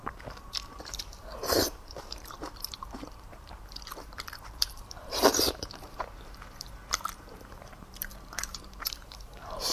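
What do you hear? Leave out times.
Close-miked eating of oil noodles in chili-oil broth.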